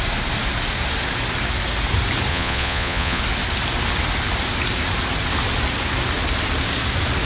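Steady rushing hiss of water falling from a canopy and splashing on paving, with a low rumble underneath.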